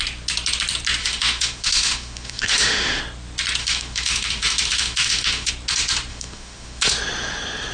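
Computer keyboard typing in two quick runs of keystrokes: a password entered at a prompt, then typed again for confirmation. A short, soft noise comes between the runs and again near the end.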